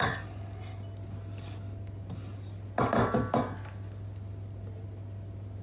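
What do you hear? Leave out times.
Silicone spatula scraping a stainless steel mixing bowl and knocking against the bowl and the stand mixer's wire whisk, with the mixer switched off.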